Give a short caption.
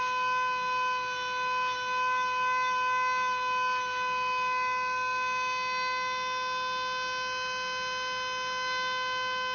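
Dremel rotary tool with a cutoff wheel, running with a steady high whine as it cuts into a small diecast metal truck cab.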